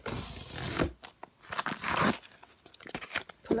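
A paper security sticker being torn and scratched off a cardboard box. The scraping, tearing sound comes in two stretches, with a sharp snap about a second in.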